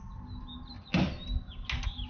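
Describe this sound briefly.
Hand tools working the headlight assembly's mounting screws: intermittent ratchet clicks and metal clinks.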